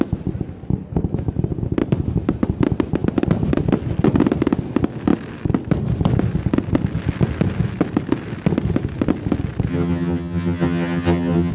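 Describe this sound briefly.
Fireworks display: a rapid, almost unbroken barrage of aerial shells bursting and launching.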